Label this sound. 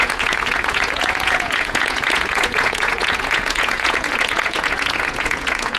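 audience applause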